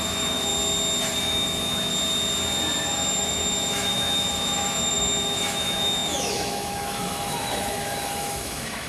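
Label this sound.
pressure washer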